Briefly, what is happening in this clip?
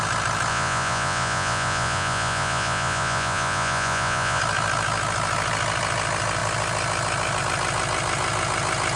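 Ford 6.0 L Power Stroke V8 turbo-diesel of a 2005 F-450 idling steadily, heard close up over the open engine bay.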